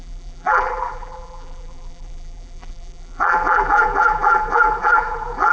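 A distant dog barking: a single bark about half a second in, then a quick run of about eight barks near the end, roughly four a second, each trailing off in an echo.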